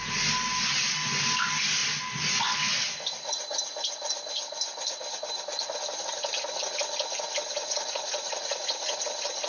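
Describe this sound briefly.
LEGO Technic wave generator running: its motor and gears hum and pulse regularly while the paddle churns the water in a glass tank, which sloshes and hisses.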